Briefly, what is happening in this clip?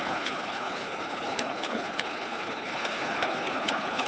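Steady outdoor rush of wind and sea surf breaking along a rock breakwater.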